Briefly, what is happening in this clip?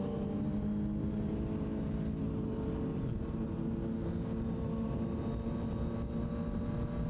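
Yamaha MT-09's three-cylinder engine through a Yoshimura R55 slip-on exhaust, running under way on the road.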